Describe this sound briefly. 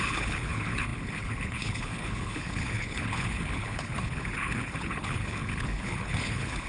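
Wind buffeting the microphone over choppy water washing against a paddled sea kayak's hull: a steady rushing noise with no break.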